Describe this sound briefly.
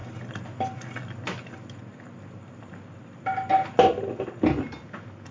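Metal spoon and plate clinking and scraping against a stainless steel pot as fried paneer cubes are tipped into boiling vegetable soup.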